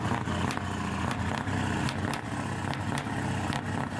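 Heavy truck's diesel engine running steadily at low revs as the truck creeps along, with scattered sharp clicks and crackles throughout.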